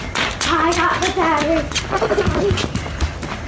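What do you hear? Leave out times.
A child's footsteps in flip-flops, an irregular run of short slaps and clicks.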